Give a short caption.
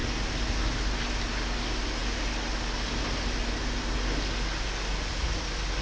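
Steady background hiss with a faint low hum underneath and a few faint ticks; no distinct sound stands out.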